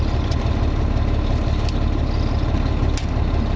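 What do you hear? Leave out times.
RV engine idling steadily, heard from inside the cab, with the windshield wipers running.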